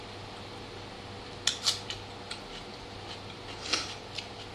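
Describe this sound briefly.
A person chewing a mouthful of rice and chicken: irregular wet clicks and smacks from the mouth, over a steady low hum.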